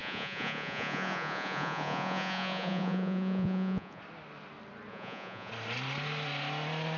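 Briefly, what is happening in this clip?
Rally cars at full throttle, one after another.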